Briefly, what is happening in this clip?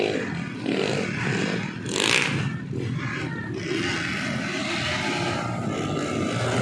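Several motocross dirt bike engines revving hard through mud, their pitch rising and falling as the bikes pass.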